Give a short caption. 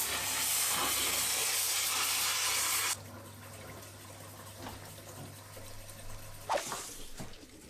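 Garden hose spray nozzle jetting water onto a plant's root ball to wash the old soil out of the roots. The spray comes in three long spells.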